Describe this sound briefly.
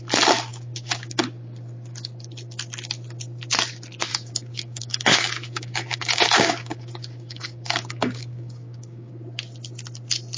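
Foil trading-card packs crinkling and being torn open by hand: irregular short crackles and rustles throughout, over a steady low hum.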